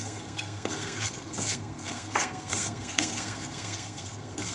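Wooden spatula scraping and turning dry flour across a pan as it is dry-roasted: irregular scratchy strokes, two or three a second, over a low steady hum.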